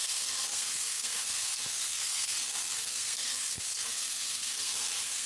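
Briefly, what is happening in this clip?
Freshly added tomatoes and sliced onions sizzling in hot oil in a kadhai, a steady frying hiss, with a metal spatula clicking and scraping against the pan as they are stirred.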